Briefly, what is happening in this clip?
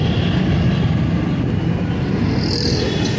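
Street traffic ambience: a steady low rumble of passing vehicles.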